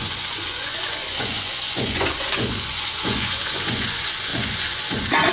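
Broad beans and ground spice powder frying in oil in a metal kadai on low flame: a steady sizzle, with a wooden spatula scraping through them in repeated strokes. A sharp knock sounds near the end.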